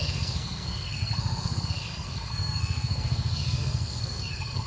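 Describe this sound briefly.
Forest ambience: birds calling and chirping over a steady high-pitched insect drone.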